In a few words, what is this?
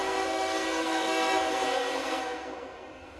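train horn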